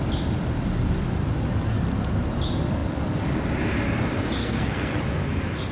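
Two tabby cats eating wet cat food from a sachet: faint, scattered chewing and lapping clicks over a steady low outdoor rumble. A bird chirps briefly four times.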